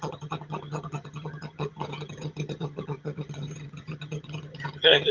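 Engine of a turbocharged VW Golf Mk2 drag car running at low revs, a steady low note with a fast, even pulse.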